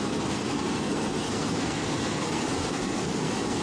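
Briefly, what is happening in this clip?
Ocean surf breaking over rocks and washing up a sandy beach.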